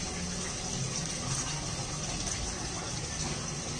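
Water running steadily, an even rushing hiss with no breaks, while a puppy is washed by hand.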